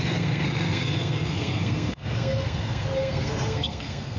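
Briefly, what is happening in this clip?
Outdoor background.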